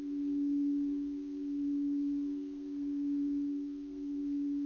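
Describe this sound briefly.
Crystal singing bowls ringing out.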